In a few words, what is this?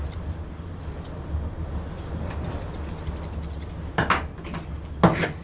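scissors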